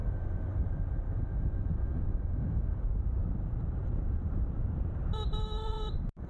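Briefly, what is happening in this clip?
Steady wind and road rumble from riding a motorcycle through traffic.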